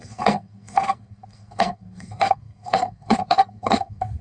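Kitchen knife slicing a squid tube into rings, each cut ending in a sharp knock on the cutting board, about two cuts a second.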